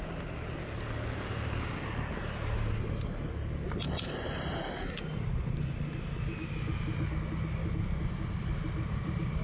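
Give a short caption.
Road traffic.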